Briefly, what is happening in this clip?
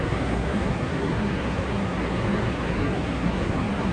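Steady background noise: an even hiss with a faint low hum underneath, unchanging throughout.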